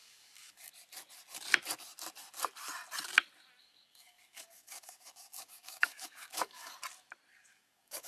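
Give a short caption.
Knives cutting pineapple and onion on wooden chopping boards: clusters of quick cuts as the pineapple rind is peeled.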